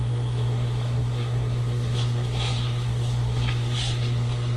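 A steady low hum with faint room noise.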